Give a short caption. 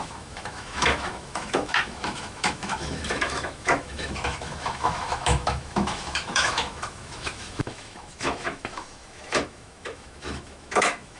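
Irregular clicks, knocks and rustling of plastic parts and wiring being handled as a cable is worked loose from a removed car bumper cover.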